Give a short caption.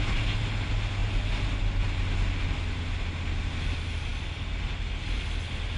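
Motorcycle on the road: wind rush over the rider's microphone that fades as the bike slows, under a steady engine note.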